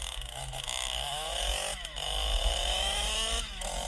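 1984 Yamaha YZ80's two-stroke engine revving up twice, its pitch climbing and then dropping back each time, over a steady low rumble.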